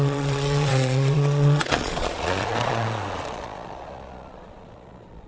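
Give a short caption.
Petrol string trimmer (brush cutter) engine running fast while cutting grass, its pitch dipping briefly and recovering again and again as the line bites into the grass, with scattered sharp ticks.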